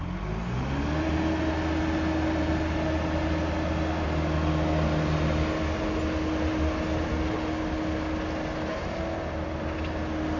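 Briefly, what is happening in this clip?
Diesel engine of a Hamm HD 110 double-drum roller running.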